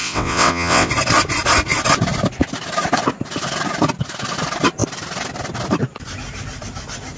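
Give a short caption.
A cleaver cutting pork belly on a wooden chopping board.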